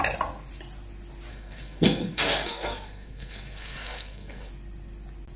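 Kitchen dishes and utensils clattering as they are handled, with the loudest clatter about one and a half to two and a half seconds in.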